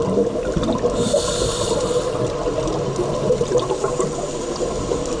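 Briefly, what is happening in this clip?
Underwater sound of scuba breathing.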